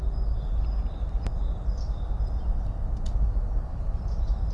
Berlin, NSG Bucher Forst - Bogensee, forest pond ambience
(remote microphone: AOM5024/ IQAudio/ RasPi Zero/ LTE modem)